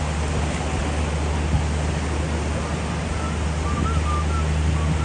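Distant steady drone of a Canadair firefighting plane's turboprop engines over surf and beach noise. From about three seconds in, someone whistles a string of short notes that shift in pitch.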